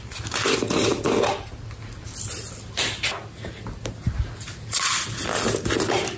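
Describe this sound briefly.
Small plastic containers of slime add-ins being handled over the slime dish: a series of short, scratchy rustling and scraping noises, several in quick succession.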